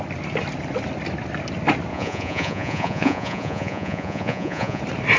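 Shallow sea water lapping and sloshing around rocks and a wader, with a few faint splashes, under a steady wash of wind and water noise.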